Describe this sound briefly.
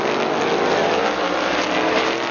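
A field of race cars running through a hairpin. Several engines overlap without a break, their notes repeatedly climbing as the cars accelerate out of the turn.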